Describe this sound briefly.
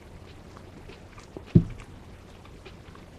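A person chewing a bite of a fried, breaded plant-based chicken tender close to a microphone: faint, irregular mouth clicks and crunching.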